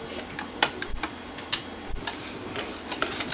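Spoon scraping and tapping against a glass mixing bowl while scooping out thick chocolate brownie batter: a string of short, irregular clicks and taps, a few each second.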